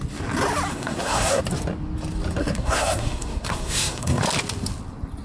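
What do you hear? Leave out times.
Rustling and a few knocks of storage boxes being shifted in a van's cargo area.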